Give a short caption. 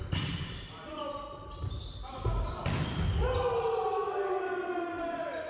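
Volleyball being played in a large gymnasium: sharp ball hits and bounces ring round the hall.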